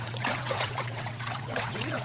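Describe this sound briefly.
Pool water splashing and trickling in small, irregular splashes, over a steady low hum.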